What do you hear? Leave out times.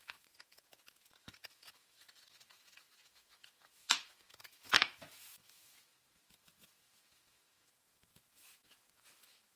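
Small wooden battens and a metal Allen key handled during assembly. A brief run of rapid fine clicking and scraping comes first.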